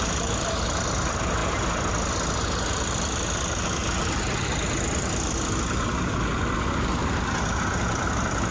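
Heavy truck diesel engine idling steadily, a continuous low hum with no change in speed.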